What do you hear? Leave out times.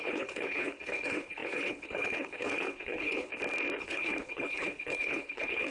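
NOAA-18 weather satellite's APT image signal as heard from a VHF receiver: a steady high tone beaten by a fast, regular ticking over hiss, the sound of image lines being received.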